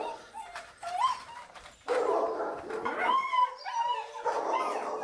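German Shepherd puppies whining and yipping, several high voices overlapping, with a few clear rising-and-falling whimpers about one and a half and three and a half seconds in.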